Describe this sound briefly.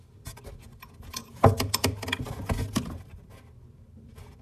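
Light clicks, scrapes and rattles of a single-lever faucet's metal mounting nut being turned off its threaded stud by hand, with the braided steel supply hoses knocking against it.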